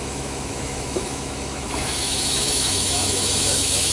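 Standing steam locomotive letting off steam: a loud, steady hiss comes in about two seconds in, over a constant low hum.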